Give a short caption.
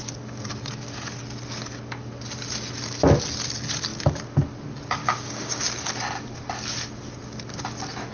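Fingers brushing and rustling through a bouquet of fresh flowers, petals and leaves making soft crinkly touches.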